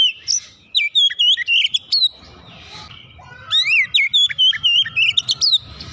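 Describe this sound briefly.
Oriental magpie-robin (kacer) singing.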